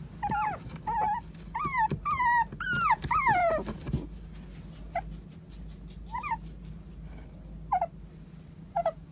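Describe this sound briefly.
Toy poodle puppies whining and whimpering in short, high calls that bend in pitch, in two dense runs.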